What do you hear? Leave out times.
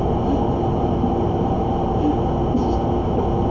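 Steady room hum with a few faint even tones running through it, broken by a couple of small soft ticks.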